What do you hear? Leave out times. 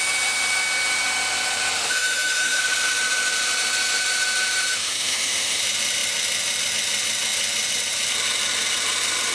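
Band saw running steadily as its blade cuts through a Kydex plastic sheet.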